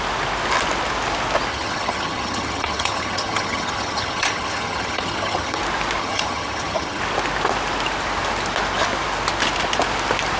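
Campfire of birch logs crackling, with irregular sharp pops spaced a second or so apart; a brief rustle near the end.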